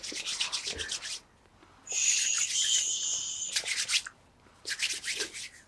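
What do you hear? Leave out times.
Hands rubbing and brushing together in a quick run of scratchy, swishing strokes, in two spells.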